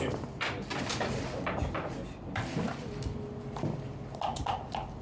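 Scattered sharp clicks and clacks of backgammon dice and checkers as the dice cup is handled over the board, the loudest clacks near the end.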